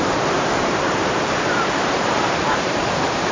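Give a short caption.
Atlantic ocean surf breaking on a sandy beach.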